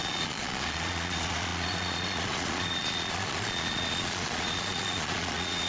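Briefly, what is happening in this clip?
Heavy earthmoving machinery's diesel engine running, its pitch shifting a few times with changing load.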